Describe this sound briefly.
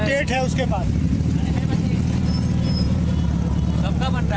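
Motorcycle engines running steadily at low speed in street traffic, a continuous low rumble with voices calling over it now and then.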